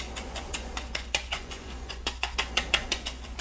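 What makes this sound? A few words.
paintbrush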